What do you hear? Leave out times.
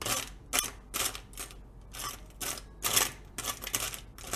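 Small metal screws clicking and rattling against each other and a plastic box as a hand sorts through them for the right one.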